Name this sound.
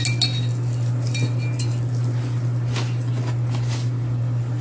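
paintbrush rinsing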